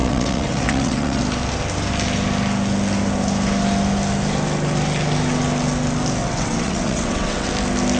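Steady low machinery drone with several humming tones that change pitch every few seconds.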